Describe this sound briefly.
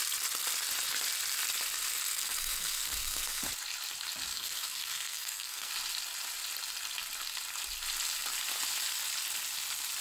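Raw rib chops sizzling and crackling in a hot grill pan, a steady frying hiss.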